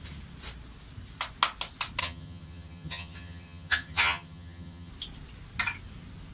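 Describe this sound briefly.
Light clicks and taps of a spoon and an egg against small bowls.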